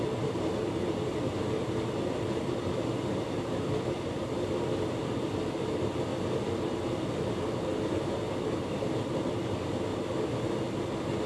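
Hotpoint Ultima S-Line tumble dryer running, a steady low hum of its motor and fan as the drum turns.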